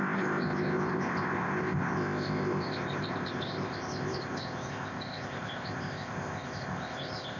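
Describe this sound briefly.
Small songbirds chirping and twittering over a steady low background hum.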